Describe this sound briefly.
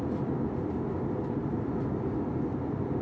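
Steady jet airliner cabin noise from a window seat beside the wing: the turbofan engine and the airflow make an even, unchanging rumble.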